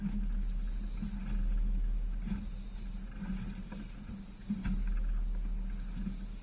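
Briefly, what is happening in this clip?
A small boat at sea, with water washing and slapping against the hull over a steady low drone and rumble, and a few sharp knocks.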